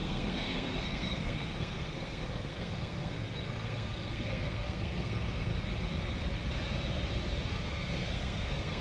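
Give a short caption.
Jet airliner's engines running, a continuous rush with a steady high whine.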